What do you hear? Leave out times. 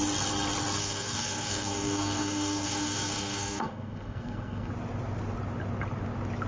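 Ultrasonic cleaner running with a glass jar in its water bath, a steady high hiss over a low hum, while a small pump circulates water through tubing into the jar.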